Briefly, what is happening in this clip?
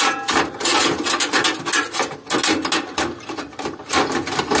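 Hands handling parts inside a steel desktop PC case: irregular clicks, rubs and scrapes as cables are moved and the Intel stock CPU cooler is pressed down on the motherboard.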